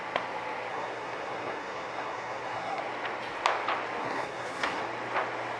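Conveyor dryer running: a steady fan-like whir with a low hum underneath, and a few light clicks.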